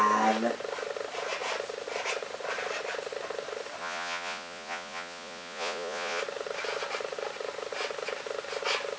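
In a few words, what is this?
marker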